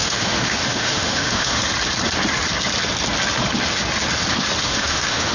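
Zwartbles ewes crunching and nosing feed in a metal trough, a steady patter of many small crisp clicks, with birds calling in the background.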